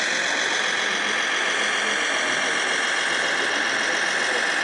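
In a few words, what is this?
RC truck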